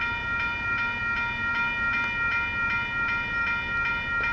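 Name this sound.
crossing bell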